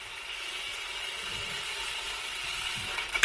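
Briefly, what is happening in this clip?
Coin-stealing cat money box working: a meow.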